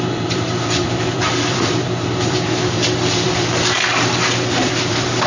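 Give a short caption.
Drapery fabric rustling and swishing as it is smoothed and folded by hand on a worktable, broken by a few sharp knocks and taps.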